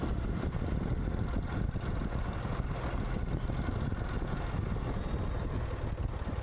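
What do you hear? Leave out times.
Motorbike ridden along a road: steady engine running with heavy wind buffeting on the microphone.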